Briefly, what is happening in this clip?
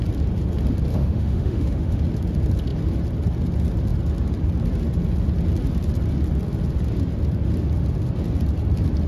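Steady low rumble of road, tyre and engine noise inside a moving car's cabin at highway speed.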